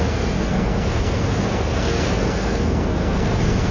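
Motor yacht underway at cruising speed: steady drone of its engines under a rush of wind and water past the hull.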